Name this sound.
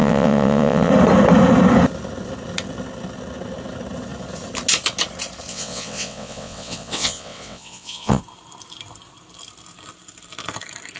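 electric kettle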